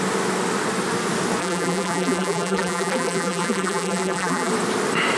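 A honeybee colony humming steadily in a Langstroth hive, with a light knock about four and a half seconds in.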